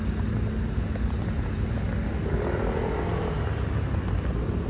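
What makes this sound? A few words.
engine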